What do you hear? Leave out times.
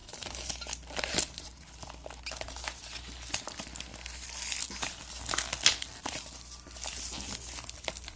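A padded mailer envelope with a bubble-plastic lining crinkling and tearing as it is handled and opened by hand.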